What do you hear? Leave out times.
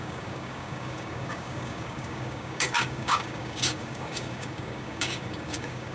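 A metal spatula scraping and knocking against an aluminium wok as pork steak in sauce is stirred and turned.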